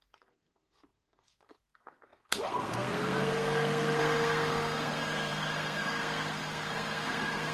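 1980 Hoover Junior U2128 upright vacuum cleaner switched on by foot: faint rustling, then a sharp click about two seconds in as the motor starts, spinning up with a rising whine for about a second and then running steadily.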